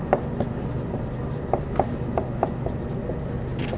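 Marker pen on a whiteboard writing letters: faint short squeaks and taps, one stroke after another.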